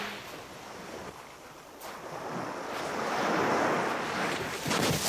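Sea waves washing on a rocky shore, the wash swelling and then falling away. Near the end comes a sudden loud burst, followed by a brief shorter sound.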